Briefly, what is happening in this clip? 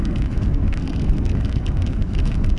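Cabin noise of a car driving slowly: a steady low rumble of engine and tyres on the road.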